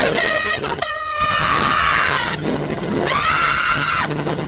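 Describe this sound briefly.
Two riders on a slingshot reverse-bungee ride screaming and yelling as it launches and flips them, the cries high and wavering, one after another.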